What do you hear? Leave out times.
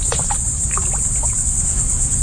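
Steady high-pitched chirring of insects, over a low rumble of wind, with scattered small knocks and drips as a kayak is paddled along.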